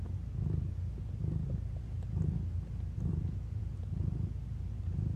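Domestic mother cat purring while nursing her newborn kittens: a faint, low purr that swells and fades about once a second.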